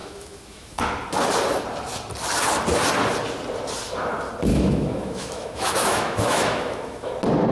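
Thick violet paint being poured from a bucket and spread across a canvas on a table with a broad tool: rough scraping strokes with knocks and thumps of the tool and bucket on the table-top. There are three knocks, about half a second in, around four and a half seconds in, and the loudest near the end.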